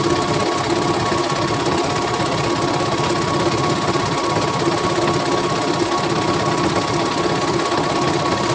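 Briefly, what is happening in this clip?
Computerized home embroidery machine stitching out a design, its needle mechanism running steadily and evenly.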